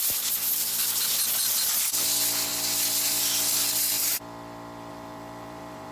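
Compressed air hissing loudly from a blow gun with an inflation nozzle as it blasts dirt out of a chainsaw's power head. The hiss stops suddenly about four seconds in, leaving a steady hum underneath.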